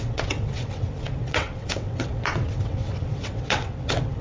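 A large deck of tarot cards being shuffled by hand: irregular sharp slaps and snaps of the cards against each other, about seven over a few seconds.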